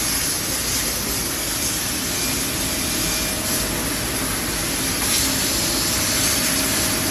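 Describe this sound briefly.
Laser cutting machine cutting titanium sheet: a steady hiss from the cutting head as the assist gas blows through the cut.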